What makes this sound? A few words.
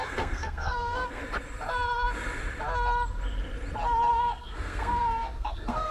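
goose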